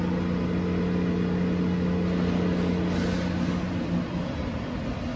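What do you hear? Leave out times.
Titanium spinning coin spinning on its dish, a steady low hum made of a few held tones.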